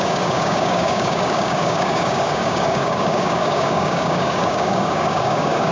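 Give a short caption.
Steady rush and splash of river water as an open clam shell is dipped and rinsed at the water's edge.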